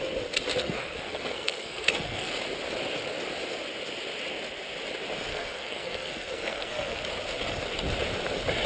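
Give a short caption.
Cross-country skis sliding and scraping over groomed snow, with wind buffeting the microphone in low gusts. A few sharp clicks stand out along the way.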